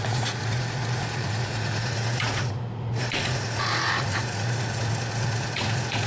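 Uncovered 5.25-inch floppy disk drive reading a bare disk taken out of its jacket: a steady motor hum with scattered light ticks from the head mechanism, and a short hiss about three and a half seconds in.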